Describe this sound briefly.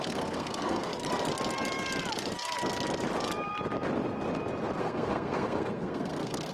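Raised voices shouting and calling out across an outdoor soccer field during play, in short scattered calls with no clear words, over a steady bed of open-air noise.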